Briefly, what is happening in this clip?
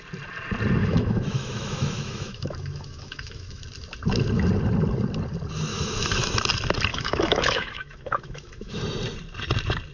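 Scuba diver breathing through a regulator underwater.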